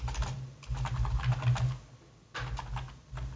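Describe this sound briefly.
Typing on a computer keyboard.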